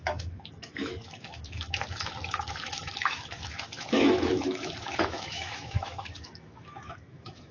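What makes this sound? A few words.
pouring water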